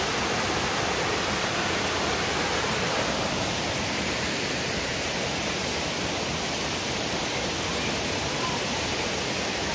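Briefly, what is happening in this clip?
Small waterfall cascading over several rock ledges: a steady rush of falling water.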